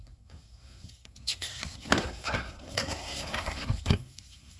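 Paper rustling as a textbook page is turned and smoothed down, a run of crinkly swishes and crackles from about one and a half seconds in until just after four seconds.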